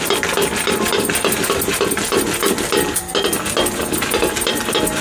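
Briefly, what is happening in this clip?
A ladle stirs a simmering curry of taro leaves in a metal wok, scraping and knocking against the pan in quick repeated strokes over a faint sizzle.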